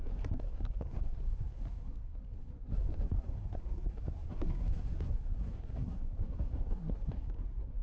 Microphone in the beach bin with strong wind.Rue Hippolyte Durand, Saint-Nazaire, France - Microphone in the beach bin, Saint-Nazaire
recorded with Zoom H4